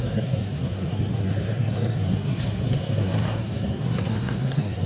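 Crickets trilling steadily in a high, pulsing chorus over a low, steady rumble, with a few faint footsteps on loose stones.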